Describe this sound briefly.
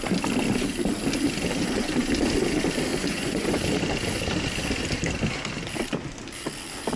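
Mountain bike ridden down a dirt trail: tyres running over dirt and rock, with the chain and frame rattling over the bumps.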